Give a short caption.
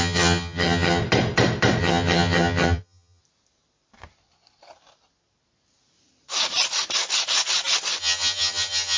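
Small metal coin-mechanism parts scrubbed in a bowl of soapy water.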